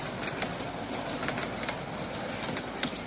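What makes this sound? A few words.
miniature train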